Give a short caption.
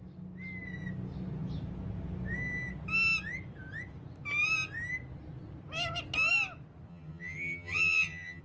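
Indian ringneck parakeets giving repeated whistled calls: short notes that bend up and down around one pitch, coming in quick clusters.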